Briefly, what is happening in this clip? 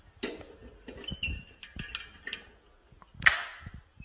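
Handling noise from a phone being moved about.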